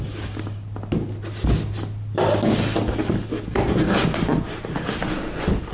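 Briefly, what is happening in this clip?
Box-cutter blade slitting packing tape on a cardboard box while the box is handled: irregular scratchy scraping and rustling with small clicks.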